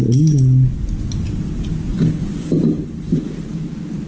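A brief voice-like sound at the start, then three sharp knocks about half a second apart as small parts are handled on the tile floor, over a steady low hum.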